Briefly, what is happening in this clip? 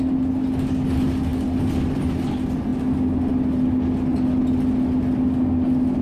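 Inside a moving bus: steady engine and road rumble.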